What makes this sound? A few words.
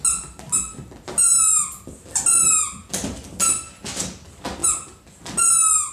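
squeaky toy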